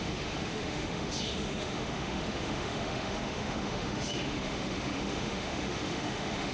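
A small bird calling three times, about three seconds apart: each call a short high chirp dropping to a lower note. Steady outdoor background noise runs beneath it.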